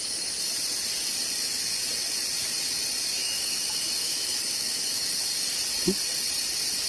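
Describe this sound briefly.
Steady high-pitched hiss of forest insects droning.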